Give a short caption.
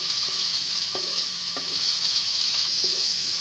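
Food sizzling steadily in hot oil in an aluminium pan, stirred with a wooden spatula that scrapes and knocks against the metal in short, irregular ticks.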